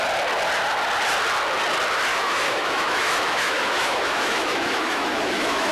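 Jet aircraft flying overhead: a loud, steady rushing engine noise.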